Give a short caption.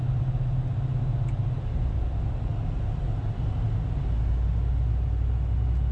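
Cadillac DeVille's Northstar V8 breathing through a Thrush aftermarket exhaust with the resonator deleted, heard from inside the cabin as a low drone while cruising.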